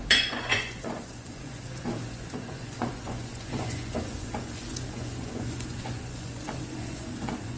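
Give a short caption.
Silicone spatula stirring and scraping spices through onions frying in oil in a nonstick frying pan, with a light sizzle and scattered soft taps against the pan.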